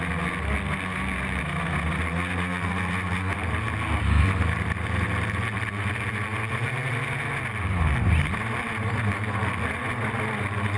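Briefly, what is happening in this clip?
Brushless motors and propellers of a homemade quadcopter, heard from a camera on its frame.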